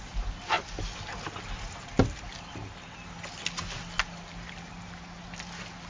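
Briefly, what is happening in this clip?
Sounds on a fishing boat during a fight with a striper: occasional sharp knocks and clicks.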